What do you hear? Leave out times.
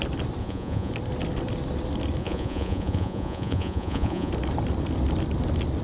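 Car driving on a gravel road: a steady low rumble of tyres and engine with many small crunches and pebble clicks from the gravel under the tyres, getting a little louder as the car speeds up.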